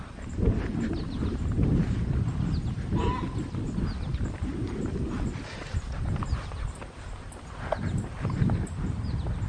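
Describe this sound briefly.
Footsteps walking through grass.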